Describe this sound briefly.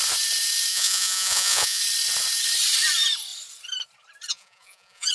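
Handheld electric grinder running against metal tubing.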